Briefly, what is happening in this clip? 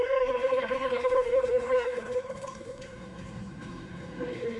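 Steam whistle of an approaching Puffing Billy narrow-gauge steam locomotive.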